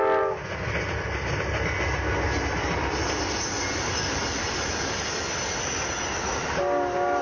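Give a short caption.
Amtrak passenger train passing close by.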